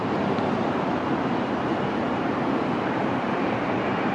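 Boeing 767-300ER converted freighter's twin turbofan engines at takeoff thrust on the takeoff roll: a steady, even rushing roar.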